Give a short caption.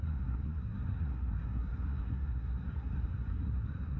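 Steady wind rumble and tyre-on-asphalt road noise from a car cruising at highway speed, picked up by a camera mounted low on the outside of the car.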